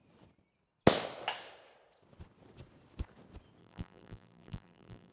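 Traditions Mini Ironsides miniature black-powder cannon firing off its fuse about a second in: one sharp, loud report with a second, fainter crack about half a second after it. Then light footsteps in grass, a step every few tenths of a second.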